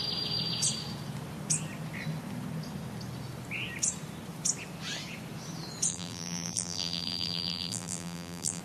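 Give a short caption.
Songbirds singing.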